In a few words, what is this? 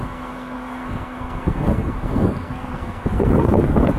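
wind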